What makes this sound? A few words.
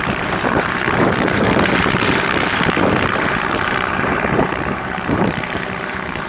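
seaplane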